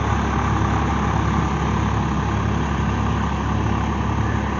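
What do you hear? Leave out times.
Swaraj 744 FE tractor's three-cylinder diesel engine running steadily under load, driving a rotary tiller through wet mud.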